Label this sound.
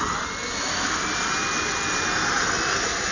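model engine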